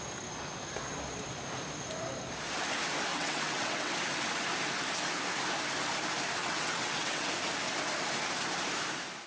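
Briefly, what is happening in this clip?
Forest ambience with a thin, steady, high insect buzz.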